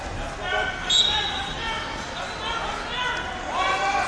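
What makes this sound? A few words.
whistle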